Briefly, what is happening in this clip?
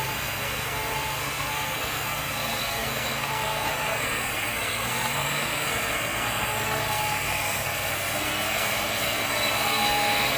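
Hino 500 FM 260 JD dump truck's six-cylinder diesel engine running hard and steady under load as the loaded truck struggles through slippery red clay.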